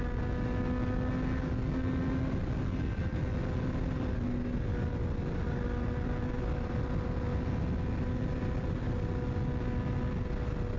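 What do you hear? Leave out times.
Sport motorcycle's inline-four engine running at a steady highway cruise, its pitch drifting slightly, under heavy wind rush.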